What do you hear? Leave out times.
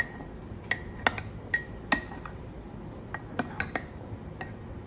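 Metal spoon clinking against white ceramic cups while stirring natto starter into cooked soybeans.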